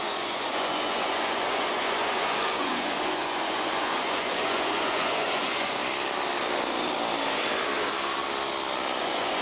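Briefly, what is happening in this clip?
A pack of quarter midget race cars running flat out on a dirt oval. Their small engines make a continuous whine whose pitch rises and falls again and again as the cars go through the turns and down the straights.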